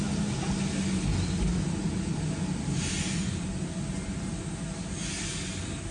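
W8-class tram running along its track, heard from inside the wooden saloon: a steady low rumble from the running gear, with two brief hisses about three and five and a half seconds in.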